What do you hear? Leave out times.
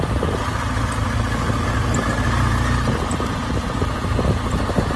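Dual-sport motorcycle engine running as the bike rides a gravel canyon track, with steady engine noise throughout.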